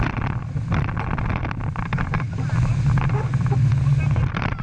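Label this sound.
motorboat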